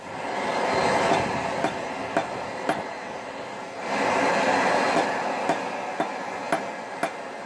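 Hammer blows on a steel rod at the anvil while forging a leaf, sharp metallic strikes at about two a second. A steady rushing noise runs underneath, swelling and easing twice.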